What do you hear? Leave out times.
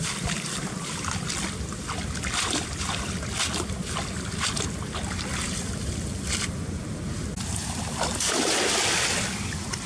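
Water splashing at the lagoon's edge: a few short splashes.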